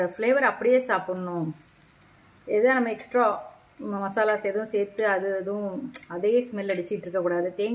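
Someone talking in short phrases over the faint sizzle of raw banana slices shallow-frying in oil in an iron pan, with small ticks and crackles from the oil.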